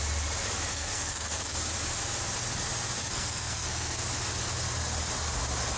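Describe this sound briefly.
Air hissing steadily out of a bicycle inner tube as it is let down, taking the pressure off a small puncture before patching.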